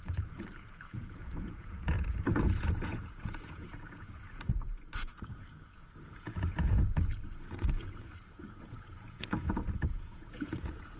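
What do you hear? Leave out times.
Choppy water splashing and slapping against a sea kayak's hull as it is paddled, with uneven low gusts of wind buffeting the microphone.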